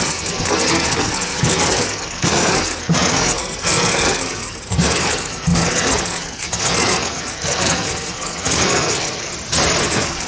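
Hands rummaging through loose foam packing peanuts in a cardboard box: continuous rustling with frequent small knocks against the cardboard.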